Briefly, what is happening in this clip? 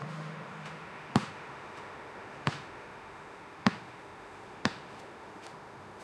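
Basketball bouncing on an asphalt court.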